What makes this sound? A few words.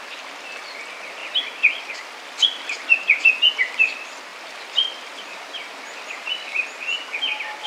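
birdsong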